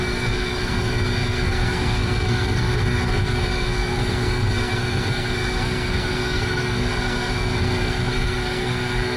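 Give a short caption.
AJS Tempest Scrambler 125's single-cylinder four-stroke engine running steadily at cruising speed, with wind rushing over the microphone.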